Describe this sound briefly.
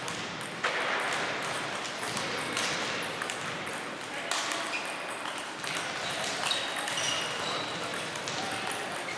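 Table tennis balls clicking off bats and tables in rallies on several tables at once, an irregular patter of short sharp pings, with voices in the background.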